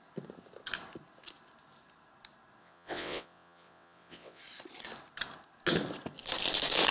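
Sealed trading-card box being handled on a mat: a few soft taps and scrapes, then about five and a half seconds in, loud crinkling and tearing as its plastic shrink wrap is ripped open.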